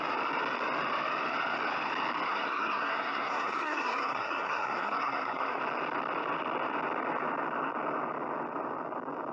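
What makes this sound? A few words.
explosion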